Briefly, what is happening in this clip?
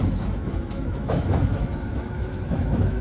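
Electric train running along the track, heard from the driver's cab: a steady low rumble with wheels clicking over rail joints.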